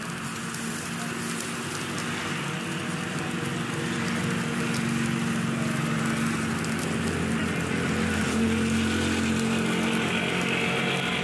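A motor running steadily with a low hum, growing louder through the first half and then holding; a hiss joins near the end.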